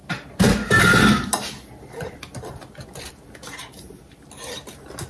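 Wire whisk clinking and scraping against a glass mixing bowl as thick cake batter is stirred, with a louder clatter of the whisk or glassware about a second in, then lighter repeated clicks.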